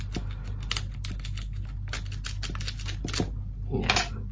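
A lock pick and tension wrench working the pins of an unbranded brass padlock, making quick, irregular small metallic clicks. There is a louder click near the end.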